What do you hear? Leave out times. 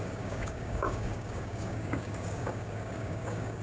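Fingers mixing rice and chicken curry on a steel plate, with a few sharp clicks and taps against the metal.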